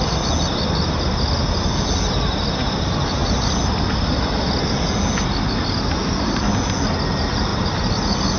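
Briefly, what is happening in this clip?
Insects chirping in a reedbed.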